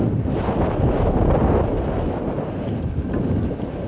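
Wind buffeting an outdoor microphone: a low, uneven rushing noise.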